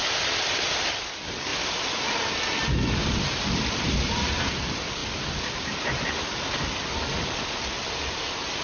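Heavy rain hissing steadily, with a low rumble of thunder starting about two and a half seconds in and fading away.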